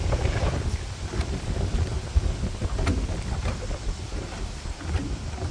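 Strong gusting wind buffeting the microphone as a low rumble, over choppy river water splashing against the boat, with a few light knocks.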